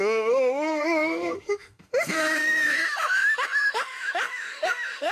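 Hearty laughter: a long wavering laugh, then after a brief break a breathy run of short laugh bursts.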